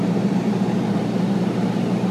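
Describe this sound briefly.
Light high-wing airplane's piston engine and propeller droning steadily, heard inside the cabin.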